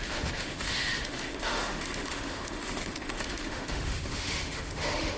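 Raider Z3X Pro 29-inch mountain bike rattling over cobblestones, with the ratchet-like ticking of its freewheel as it rolls.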